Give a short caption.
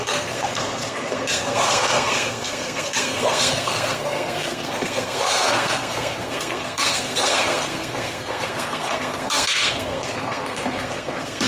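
Slotted ladle stirring chicken masala in an aluminium pressure cooker, scraping and knocking against the pot at irregular intervals.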